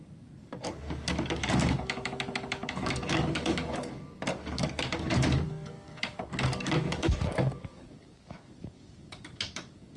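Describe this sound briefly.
A VHS player's tape-loading mechanism clicking, clunking and whirring in several bouts as a cassette is pushed in, drawn in and thrown back out. The player keeps ejecting the tape instead of playing it.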